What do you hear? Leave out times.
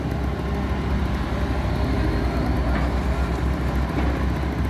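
Diesel engine of a Hyundai long-reach excavator running steadily under load as the boom swings and the bucket dumps mud, a continuous low rumble.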